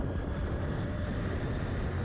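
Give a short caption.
Motorcycle engine running under way.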